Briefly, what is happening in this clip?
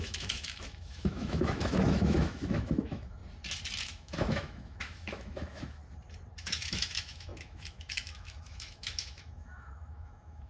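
Cats moving about in open cardboard boxes: paws scrabbling and thumping on cardboard while the box walls rustle and crinkle.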